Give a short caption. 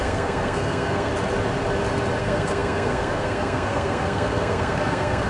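Steady jet engine and airflow noise in the cockpit of a Boeing 737 Classic full flight simulator during the climb, a constant hum with several held tones.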